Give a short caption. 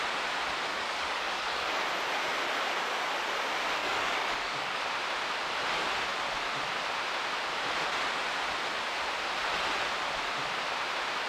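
Heavy tropical rain pouring down on the rainforest canopy and undergrowth: a loud, steady hiss of rain on leaves with no let-up.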